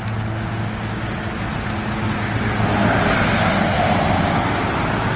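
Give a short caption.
Steady low background hum.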